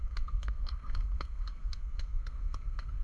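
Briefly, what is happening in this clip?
Fingers picking at and cracking the shell of a small sea creature close to the microphone.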